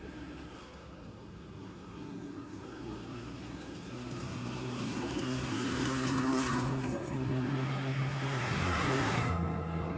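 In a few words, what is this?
train and traffic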